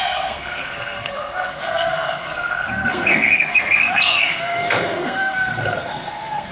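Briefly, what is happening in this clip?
A rooster crowing among many small birds chirping and singing.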